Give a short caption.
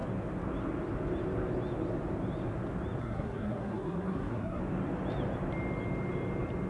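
Jet engines of a Boeing 787 Dreamliner taxiing at low thrust: a steady, even rumble with faint steady tones in it.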